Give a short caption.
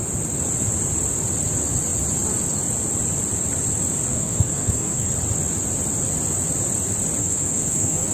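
Steady, high-pitched chirring chorus of meadow insects that never breaks.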